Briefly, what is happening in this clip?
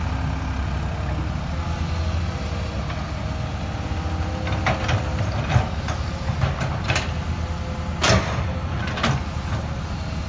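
Excavator's diesel engine running steadily.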